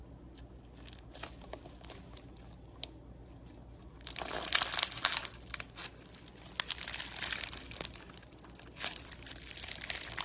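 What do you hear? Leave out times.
White fluffy slime squished and kneaded by hand, giving many short sharp clicks and pops.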